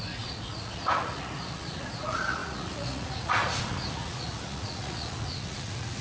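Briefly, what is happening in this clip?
Birds calling.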